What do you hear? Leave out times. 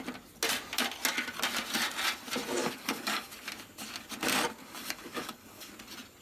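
Aluminium flexible duct being handled and pressed by hand, giving scattered crinkles, clicks and rattles.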